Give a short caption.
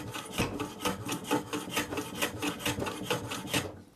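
A handsaw rasps back and forth through a wooden block clamped in a bench vise, cutting away the waste.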